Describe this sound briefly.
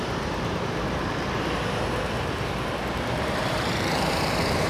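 Steady road traffic of cars, motorcycles and buses passing close by on a busy road.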